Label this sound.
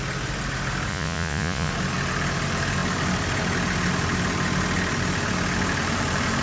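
diesel engine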